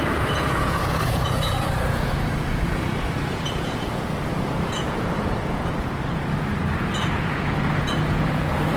Jimowzod, Ponso no Tao - On the road
sound of the waves, On the road, An old man is finishing the bottle, Traffic Sound
Zoom H2n MS +XY
Taitung County, Taiwan, 30 October 2014